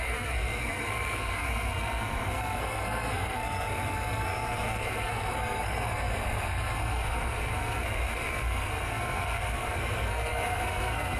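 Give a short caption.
Steady rumble of jet engine and airflow inside the cockpit of a Black Eagles KAI T-50B Golden Eagle jet trainer in aerobatic flight, with faint whining tones that drift up and down in pitch.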